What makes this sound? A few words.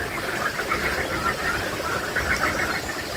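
frog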